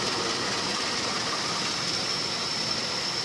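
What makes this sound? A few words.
train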